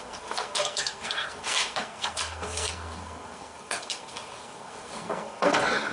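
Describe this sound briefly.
Scattered metal clinks, knocks and short scrapes as iron axle fittings and tools are handled on a wooden wagon axle bed.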